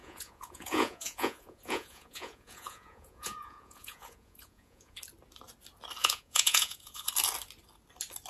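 Crunching and chewing of cheese-flavoured potato chips and corn sticks, in irregular bites, with the loudest run of crunches about six to seven and a half seconds in.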